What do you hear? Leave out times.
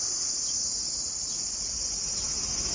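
Insects, most likely cicadas, shrill steadily at a high pitch throughout.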